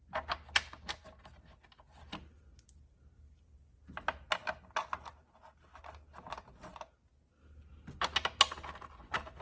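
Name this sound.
screws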